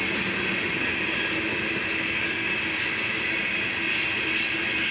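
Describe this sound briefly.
Loaded coal cars of a long freight train rolling past, steel wheels on the rails making a loud, steady rumble with a constant high ringing tone over it.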